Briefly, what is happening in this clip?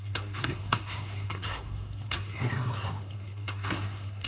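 Metal spoon scraping and clanking against a steel kadai while stirring chicken curry, which sizzles and simmers in the pan.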